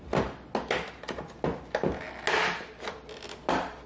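The plastic snap clips of a Roomba 614 robot vacuum's top cover click and snap as the panel is pried off by hand. It is a series of sharp clicks, with a brief plastic scrape a little after two seconds in.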